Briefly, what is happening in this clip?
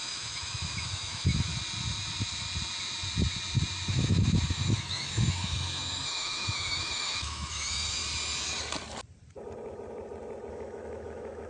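Huina RC toy excavator's electric motors whining steadily at a high pitch as it works.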